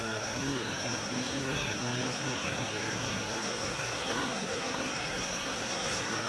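Steady high-pitched drone of insects in the undergrowth, with quiet talking underneath.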